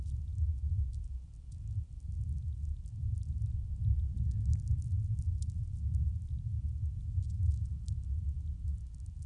Utena, Lithuania, hangar and vlf
small local aeroport. contact microphones on hangar door holder and electromagnetic antenna in the air